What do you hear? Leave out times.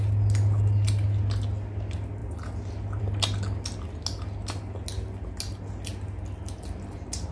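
Close-miked eating by hand: chewing a mouthful of rice and chicken curry with many wet mouth clicks and smacks, and fingers squishing and mixing rice on a steel plate.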